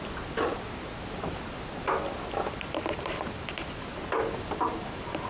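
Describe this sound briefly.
Scattered light clicks and taps, irregular.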